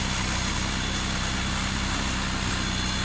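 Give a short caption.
Creality Falcon 2 22 W diode laser engraver running a cut in plywood: a steady machine hum from its cooling fan and built-in air-assist pump as the motor-driven head traces the outline.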